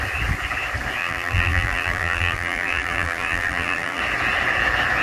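A chorus of many frogs calling together at night, a continuous croaking with a quick repeating pulse of about three to four calls a second standing out on top. Low, uneven rumbles sit underneath.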